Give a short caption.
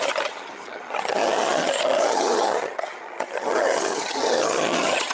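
Skateboard wheels rolling on a concrete skatepark bowl, the rolling noise swelling and fading again and again as the skaters ride up and down the transitions, with a few sharp clacks of the board.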